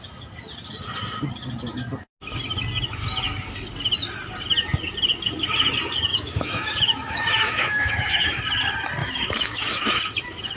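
Insects trilling in a fast, steady pulse, with repeated short high buzzes, and birds chirping. The sound drops out briefly about two seconds in, then resumes louder.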